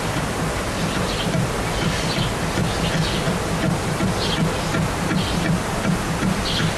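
A flat spreader worked back and forth through wet wood glue on a wooden board makes a soft, rhythmic scraping and smearing, about two to three strokes a second, with faint bird chirps behind.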